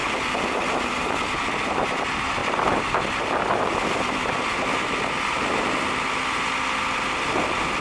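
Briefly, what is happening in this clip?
Case 580L backhoe loader's diesel engine running while the hydraulic backhoe boom and bucket are worked.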